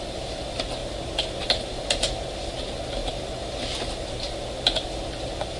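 Typing on a computer keyboard: scattered, irregularly spaced keystrokes, fairly faint.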